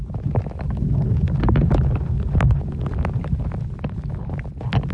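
Underwater sound picked up by a snorkeler's camera: a low, muffled rumble of water moving over the housing and microphone, with scattered clicks and crackles. A few louder rushes of noise come around two seconds in.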